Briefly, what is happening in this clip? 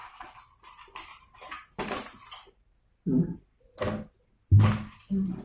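Crayons clicking and knocking against a clear plastic crayon case as they are handled and pushed back into its slots: a series of short sharp knocks.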